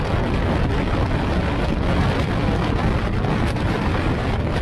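Steady wind buffeting on the microphone of an open-cockpit car at speed, with the car's Yamaha R1 four-cylinder motorcycle engine running underneath.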